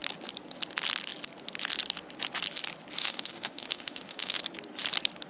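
Clear plastic packaging crinkling and crackling irregularly as fingers press and turn a wrapped squishy.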